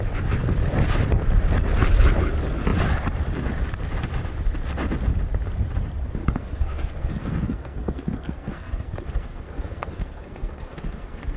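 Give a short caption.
Wind buffeting the microphone in a heavy low rumble, with the sea washing against the rocks and scattered short clicks and knocks.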